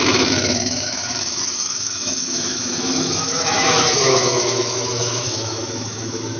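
Vehicle engine running under a rush of road and wind noise, swelling about four seconds in and then easing off.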